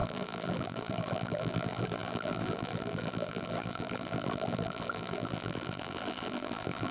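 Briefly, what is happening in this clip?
Underwater sound picked up through a camera housing: continuous gurgling, rushing water noise typical of a scuba diver's exhaled bubbles.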